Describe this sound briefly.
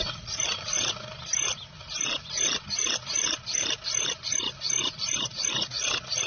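Blue tits scuffling and calling inside a wooden nest box.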